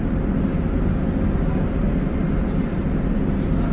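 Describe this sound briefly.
Inside a LiAZ 5292.21 city bus under way: steady engine and road noise with a deep hum and a faint steady whine.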